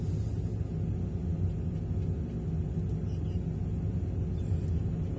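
Hydraulic excavator's diesel engine running with a steady low rumble.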